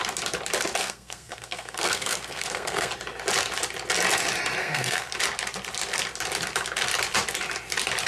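A plastic bag of Angie's Boom Chika Pop popcorn crinkling and crackling as hands pinch and tug at its sealed top, struggling to tear it open. A near-continuous crackle, with a short lull about a second in.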